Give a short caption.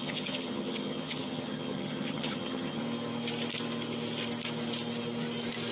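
Light rustling and a few sharp little clicks as dandelion stems are handled and pushed into holes in a sheet of cardboard.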